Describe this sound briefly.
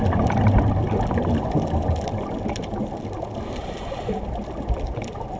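Scuba diver's regulator breathing heard underwater through a GoPro housing.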